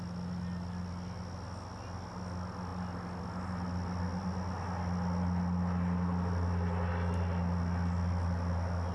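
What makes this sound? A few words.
insect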